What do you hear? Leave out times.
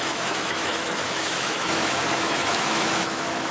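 Boat under way at speed: a steady rush of wake water and wind buffeting the microphone, with a thin steady hum underneath.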